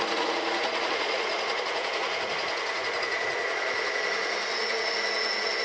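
Face mill on a vertical milling machine cutting across the top face of a metal casting, flattening it: a steady cutting and machine-running noise with a fast, even rhythm from the cutter.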